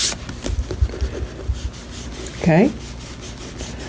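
Graphite pencil scratching over sketchbook paper in short drawing strokes, faint. There is a brief, louder scrape at the very start.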